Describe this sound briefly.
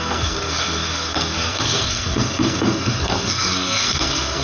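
A tadka of green chilli, ginger and garlic paste with curry leaves sizzling in hot oil in a small steel pan. A steel spoon stirs it, scraping and clicking against the pan.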